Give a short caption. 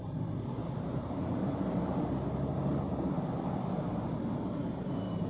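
Express diesel railcar train moving out along the platform, its diesel engines running under power with a steady low rumble and the cars rolling past.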